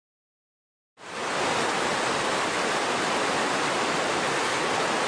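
Whitewater rapids rushing down a man-made whitewater channel: a loud, steady roar of churning water that cuts in suddenly about half a second in, after silence.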